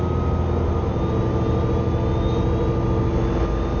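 Wirtgen asphalt milling machine's diesel engine running steadily. A high whine rises shortly after the start and then holds, as the hydraulics lower the machine toward the ground.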